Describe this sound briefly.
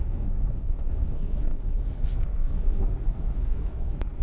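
Car driving through city traffic: a steady low rumble of engine and road noise.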